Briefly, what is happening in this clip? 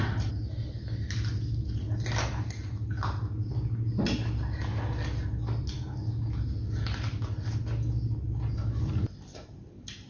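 Close-miked chewing of pickled boneless chicken feet.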